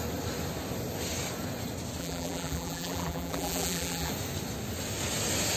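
Freight train boxcars rolling past close by: a steady rumble and hiss of steel wheels on the rails, with a few faint clicks.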